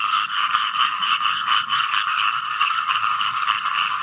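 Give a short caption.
A dense chorus of many frogs calling at once: rapid pulsed calls overlapping into one continuous, unbroken din.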